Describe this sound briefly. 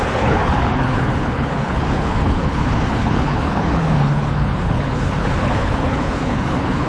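Steady city street traffic noise heard from a moving bicycle: cars and other road vehicles around it, with a dense low rumble throughout.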